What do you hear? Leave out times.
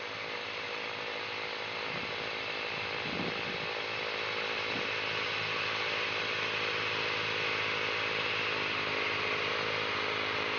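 Kubota B3030 compact tractor's three-cylinder diesel engine running steadily under load, driving a front-mounted snowblower that throws snow from its chute with a steady hiss.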